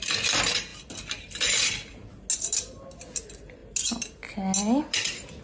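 Metal fork and spoon clinking and scraping against a ceramic plate and each other as a lime slice is handled: a string of irregular sharp clinks with a few short scrapes.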